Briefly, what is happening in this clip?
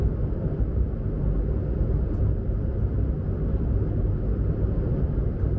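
Steady, loud rumble of an Airbus A220-100's Pratt & Whitney PW1500G geared turbofan engines heard from inside the passenger cabin.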